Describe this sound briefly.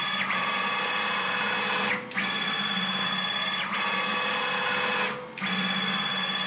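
Z-axis drive motor of a CNC-converted Grizzly G0704 milling machine moving the head along the column.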